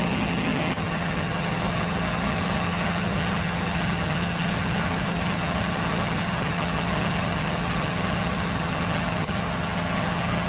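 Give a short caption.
Idling emergency-vehicle engines with steady street noise.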